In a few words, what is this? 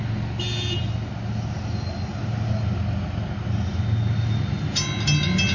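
crossing bell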